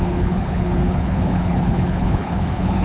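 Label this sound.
diesel engine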